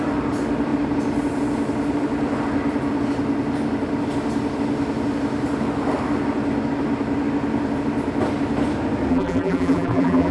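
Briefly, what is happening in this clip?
Mercedes-Benz Citaro Facelift bus's rear-mounted OM 457 hLA six-cylinder diesel idling at a standstill.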